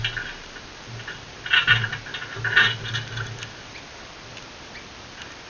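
Crimson rosellas feeding at a seed dish, with three short bursts of sound: one at the start, one about one and a half seconds in and one about two and a half seconds in. After that it turns quieter.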